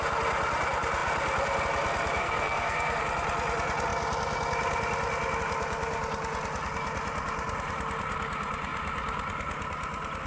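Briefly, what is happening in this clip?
Kubota RT120 horizontal single-cylinder diesel engine of a two-wheel walking tractor running under load as it tills a muddy paddy, with a fast, even knocking beat.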